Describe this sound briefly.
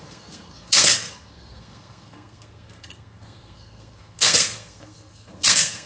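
Pneumatic 15-gauge C-ring gun (Kamsin K-SC7C) firing C-rings to fasten chicken wire.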